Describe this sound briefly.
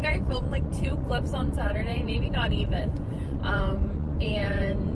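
A woman's voice over the steady low rumble of a car's engine and road noise, heard inside the moving car's cabin.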